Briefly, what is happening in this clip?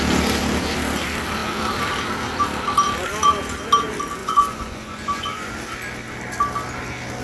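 Dromedary camels browsing on leafy bushes, with a steady rustle of branches.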